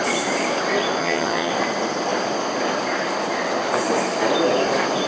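Steady insect chirring, several constant high-pitched tones held together, over a low hiss of outdoor background noise, with a few short, faint high chirps scattered through.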